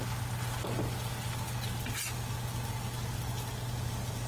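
Beaten egg sizzling gently in an oiled rectangular tamagoyaki (rolled-omelette) pan, a steady faint hiss, with two short clicks from handling at the pan.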